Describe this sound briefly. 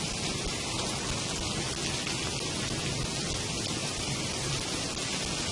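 Heavy rain falling steadily on a wet road and surroundings, a continuous even hiss.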